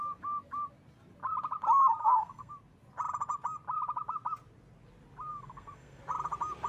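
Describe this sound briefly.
Zebra doves singing: repeated phrases of rapid staccato cooing notes, each ending in a few lower, falling coos, one bird answering another.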